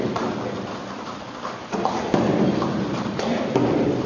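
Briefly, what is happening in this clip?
Irregular dull thuds of bare feet stamping and landing on training mats, some sharper than others, over the steady hum of a busy hall.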